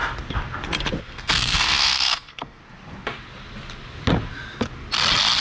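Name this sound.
power tool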